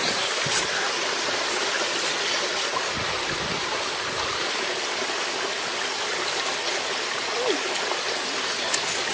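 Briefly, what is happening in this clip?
Shallow stream running over rocks, a steady rushing with a few faint clicks over it.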